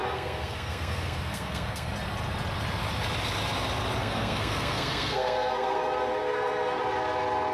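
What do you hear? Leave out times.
Air horn of a Union Pacific SD70ACe diesel locomotive sounding four long blasts as it approaches, the last and loudest as the locomotives pass. A low rumble from the locomotives and train runs underneath.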